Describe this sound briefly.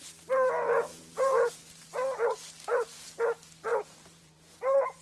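Two 15-inch male beagles baying as they trail a rabbit: rapid, repeated short pitched calls with a couple of brief lulls.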